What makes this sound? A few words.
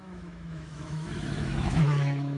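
rally car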